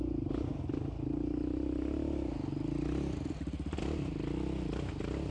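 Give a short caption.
Yamaha Raptor 700 quad's single-cylinder four-stroke engine running at low speed, the throttle opening and closing so the engine note rises and falls, with scattered knocks and clatter.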